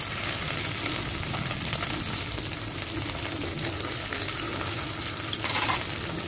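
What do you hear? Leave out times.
Masala-coated sardines and curry leaves shallow-frying in oil in a nonstick pan: a steady sizzle with scattered crackles, and spoon and spatula taps as the fish are turned over.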